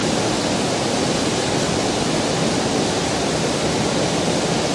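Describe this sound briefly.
Steady, even rushing noise with no rhythm, tones or knocks, heaviest in the low-middle range: the ambient drone of a large industrial building.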